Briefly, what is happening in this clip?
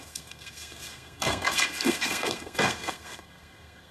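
Soft rustles and knocks of handling.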